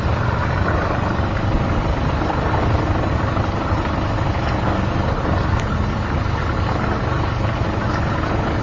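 Pontoon boat's outboard motor running at slow idle as the boat creeps along at about 2 mph: a steady low rumble.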